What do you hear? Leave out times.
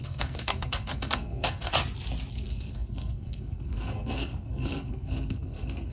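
Humidifier freezer frost being bitten and chewed.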